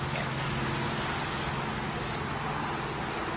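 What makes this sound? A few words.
engine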